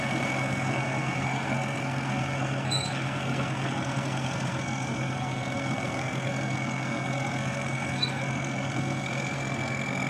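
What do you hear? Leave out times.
Caterpillar D9 crawler dozer's diesel engine running steadily as the machine tracks away, with a steady high whine over the engine sound, slowly growing quieter.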